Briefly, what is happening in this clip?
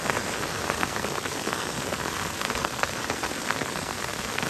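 Gentle rain falling in a forest, a steady even hiss with a few louder drop ticks here and there.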